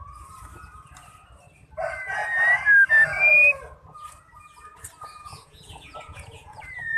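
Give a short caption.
Female white-rumped shama calling.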